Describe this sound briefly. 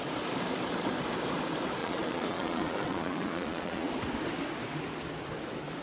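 A forest stream running steadily over rocks, its water spilling in a small cascade into a pool.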